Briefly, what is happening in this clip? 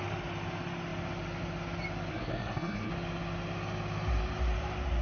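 Tractor engine running steadily.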